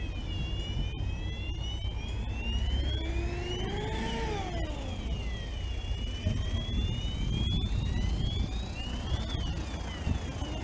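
Emergency-vehicle siren wailing, slowly rising and falling about every five seconds over a low engine rumble. A second, lower siren tone rises and falls once about three and a half seconds in.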